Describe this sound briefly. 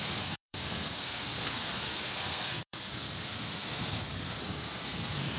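Steady rush of surf breaking on a beach, heard through the hissy audio of old video tape.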